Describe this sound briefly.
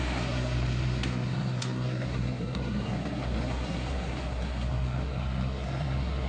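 Sherp amphibious ATV's diesel engine working under load as the machine wades through water, its big tyres churning and splashing.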